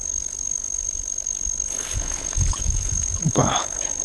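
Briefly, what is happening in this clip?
Soft rustles and low knocks of clothing and hands handling a short ice-fishing rod over the ice hole.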